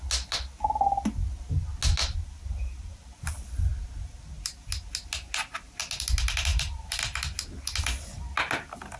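Soft clicking of the Yoto Player 3rd Gen's orange rotary knob turning through its steps as the volume is raised: a few single clicks early, then a quick run of clicks in the second half, along with light handling of the player's plastic body.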